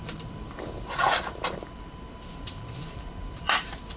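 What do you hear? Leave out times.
Trading card slid into a rigid clear plastic top loader.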